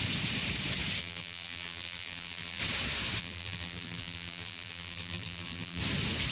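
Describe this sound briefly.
Heavy rain falling steadily on fields and muddy ground, an even, unbroken hiss of a downpour.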